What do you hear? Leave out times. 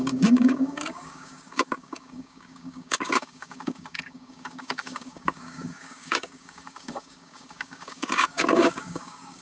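Workbench handling sounds: wooden strips, a pencil and tools picked up and set down, giving scattered clicks and knocks.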